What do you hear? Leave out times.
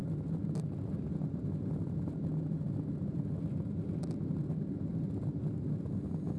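Steady, loud cabin roar inside a Boeing 777-300ER as it takes off and climbs out, its GE90-115B turbofans at takeoff power together with the rush of air around the fuselage.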